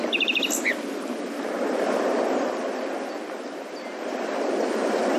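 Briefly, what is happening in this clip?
Birds chirping.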